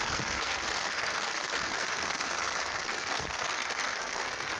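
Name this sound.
applause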